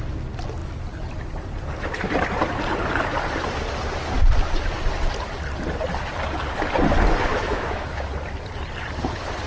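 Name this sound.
waves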